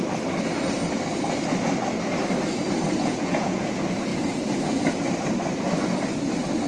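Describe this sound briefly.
A CC206 diesel-electric locomotive sounds its horn in a long blast.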